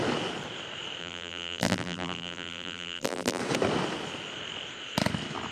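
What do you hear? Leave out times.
A 500-gram, 27-shot consumer firework cake firing shot after shot.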